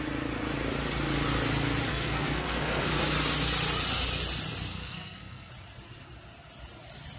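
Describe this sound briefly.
A motor vehicle passing.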